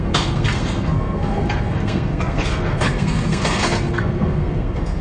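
Irregular clinks and clicks of crockery and serving utensils, over a steady low rumble from the ferry's engines.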